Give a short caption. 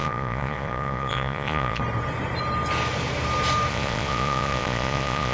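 Liebherr 974 long-reach demolition excavator's diesel engine running steadily.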